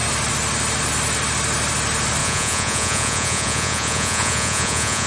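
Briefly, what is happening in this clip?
Hydraulic power unit of a vehicle-shell baler running steadily, a low machine hum like an idling engine.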